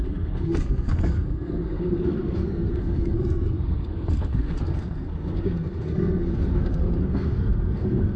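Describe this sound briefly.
Steady rumble of a bicycle ride on the road, with wind and tyre noise and a steady hum.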